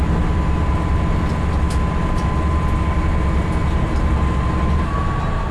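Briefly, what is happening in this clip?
Cabin sound of a KiHa 110-series diesel railcar (KiHa 112) with a Cummins engine, running between stations.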